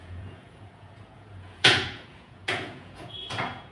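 Kitchen knife knocking down through fruit onto a hard surface as it is cut: three sharp knocks about a second apart, the first the loudest.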